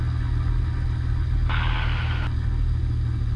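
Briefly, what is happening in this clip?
Cessna 210 Centurion's six-cylinder piston engine and propeller running steadily at taxi power.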